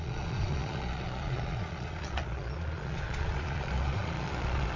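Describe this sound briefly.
Mahindra Arjun Novo 605 tractor's diesel engine, fitted with a turbo and a modified fuel pump, running steadily under load as it pulls a tillage implement through the soil.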